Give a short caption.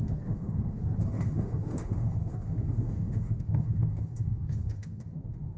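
Car interior noise while driving on a gravel track: a steady low engine and tyre rumble, broken by a few short louder bursts of noise as the car goes over rough ground.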